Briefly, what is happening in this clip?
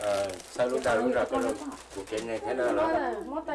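Speech: people talking in Hmong, higher-pitched voices whose pitch rises and falls.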